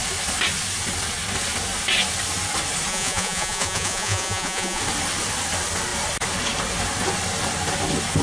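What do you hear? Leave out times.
Pooris deep-frying in hot oil in a kadai: a steady sizzling hiss, with a few sharp clicks of the perforated steel spoon against the pan.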